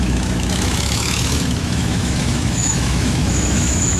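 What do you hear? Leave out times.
Engines of several vintage open-wheel single-seater race cars running as the cars pass one after another, a steady, loud low rumble with a mechanical hum.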